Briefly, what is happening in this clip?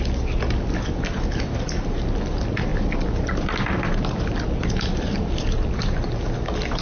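Two baby macaques chewing and biting on food held in their hands: a run of small, irregular mouth clicks and crunches.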